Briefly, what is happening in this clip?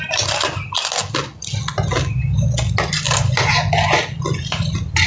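Close-up eating sounds: crunchy crackers being chewed with many sharp crackling bites, and a metal fork and spoon clinking against a ceramic bowl of instant noodle soup, over a steady low hum.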